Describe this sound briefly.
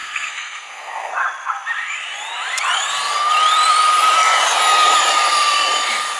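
Electric Traxxas RC trucks driving on asphalt, their motors and gears whining up and down in pitch as they speed up and slow down, with scattered ticks and clicks.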